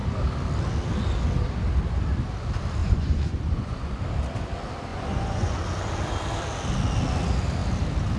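Traffic from a slow column of cars, vans and police cars driving along the road below: a steady low rumble.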